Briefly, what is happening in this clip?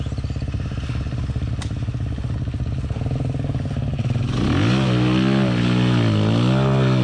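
Enduro motorcycle engine running under throttle.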